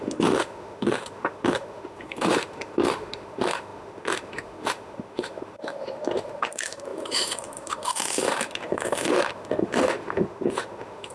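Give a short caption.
Crunching and chewing of crispy fried food close to a clip-on microphone: a dense run of short crisp crunches.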